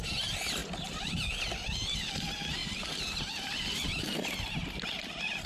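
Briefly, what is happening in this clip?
Axial SCX24 Bronco micro crawler's small electric motor and drivetrain whining, the pitch wavering up and down with the throttle, as it crawls over rocks with scrapes and grinding from the tyres.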